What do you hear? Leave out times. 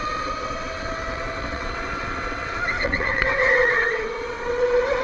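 Electric go-kart motor whining, its pitch climbing as the kart accelerates and sinking as it slows for corners, over and over through the lap. A few short knocks sound over it.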